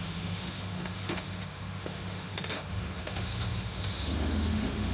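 Scattered small clicks of a screwdriver turning out the screws on a Lenovo Z51-70 laptop's plastic base panel, over a steady low hum that grows louder near the end.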